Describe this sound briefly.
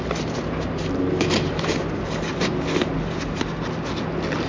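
Release strap being fed into a fabric motorcycle tank bag, with rustling handling and small scattered clicks, over a steady low hum.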